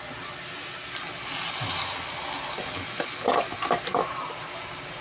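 Vegetables cooking in a saucepan with a steady sizzle. About halfway through comes a quick run of three or four sharp clatters at the pot as leafy greens are put in.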